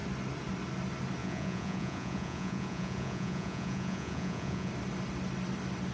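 Kitchen fan running with a steady low hum over an even hiss.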